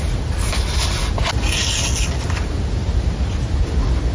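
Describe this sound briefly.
Washi tape being pressed and smoothed by hand onto a paper journal page: soft rubbing and light tape-and-paper crackles.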